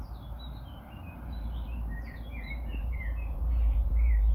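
Small birds chirping, many short high chirps in quick succession throughout. A low rumble rises in level about three and a half seconds in.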